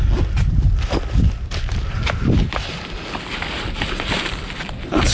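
Footsteps and scuffs on concrete over a low rumble, with scattered clicks and one sharper knock about halfway through as gear is handled.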